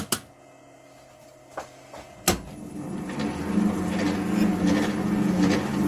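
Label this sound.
lathe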